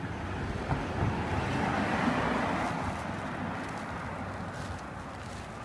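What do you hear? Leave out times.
A car going by on the street.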